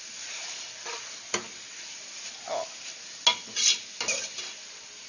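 Ground beef and grated carrot sizzling in a metal pot as a spoon stirs them, the spoon scraping and knocking against the pot a few times, most sharply around three to four seconds in.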